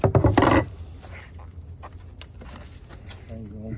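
A quick run of wooden knocks ending in a louder clatter as a beekeeper handles the boxes of a wooden long hive, then a few faint scattered taps.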